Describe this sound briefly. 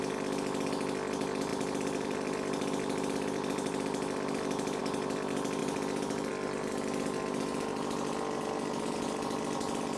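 Small air-cooled single-cylinder engine running steadily at a constant speed, held there by its mechanical flyweight governor, while it warms up.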